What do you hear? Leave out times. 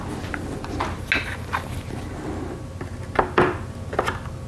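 White plastic retaining clips being pried out of a car's rear bumper and diffuser: irregular sharp clicks and snaps of plastic, with small scraping and handling sounds between them.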